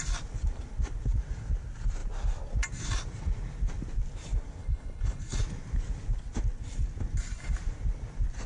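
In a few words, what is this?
footsteps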